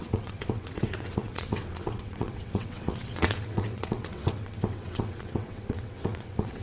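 Scissors snipping through a thin plastic milk packet, with faint irregular clicks and crinkles of the film and a couple of louder snips about one and a half and three and a half seconds in.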